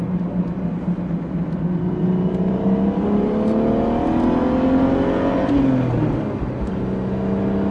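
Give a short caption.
BMW E46 330i's 3.0-litre inline-six, heard from inside the cabin through free-flow headers and a valved muffler with its valves closed. It cruises steadily.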